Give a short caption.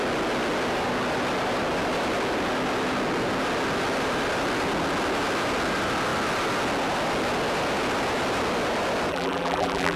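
Wind rushing over the microphone of a Yamaha R15 V3 motorcycle riding at speed: a steady, loud noise that buries the engine.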